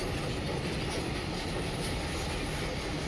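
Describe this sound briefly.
Indian Railways goods train of open-top steel box wagons rolling past close by: a steady, loud rumble and rattle of wheels on the rails, with brief high-pitched wheel squeals a few times.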